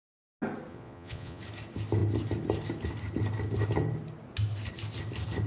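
Stone roller of a hand grinding stone (ammikkal) rolled and rubbed back and forth over onion pieces on the flat stone slab, crushing them. The sound is a gritty scraping with many short knocks, starting about half a second in after a moment of dead silence.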